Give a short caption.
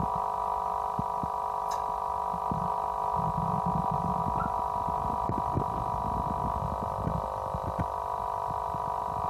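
A steady, many-toned hum runs under irregular low thumps and sloshing from shod feet moving in a bathtub of water.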